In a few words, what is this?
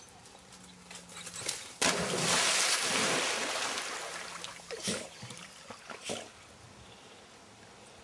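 dog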